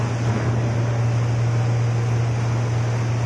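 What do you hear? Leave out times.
Stainless-steel vegetable and poultry-carcass washing machine running: a steady low motor hum over the churning, bubbling wash water in its tank.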